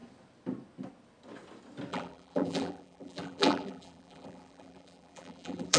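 Glass side panel of a collapsible terrarium being handled and fitted into its frame: a series of irregular clacks and knocks of glass against the frame, the loudest about three and a half seconds in.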